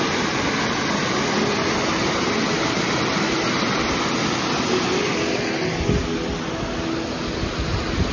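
Mountain creek water rushing and splashing over boulders at a small cascade, a steady loud rush, with a deeper rumble joining about six seconds in.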